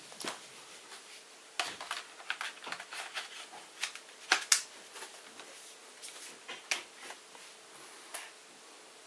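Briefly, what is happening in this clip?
Irregular clicks and taps of hands gripping and turning a plastic netbook casing, in quick clusters with short pauses between, over a faint steady hum.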